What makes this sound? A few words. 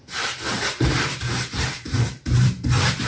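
paintbrush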